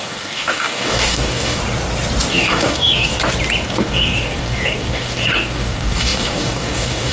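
Metal tongs clicking and knocking against a charcoal grill grate while husk-on ears of corn are turned, the dry husks rustling. A few short high chirps come in the middle.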